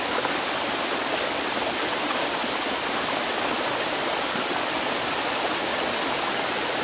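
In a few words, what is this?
running water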